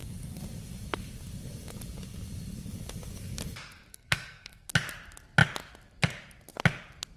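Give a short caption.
A wood campfire crackling faintly over a low steady rumble.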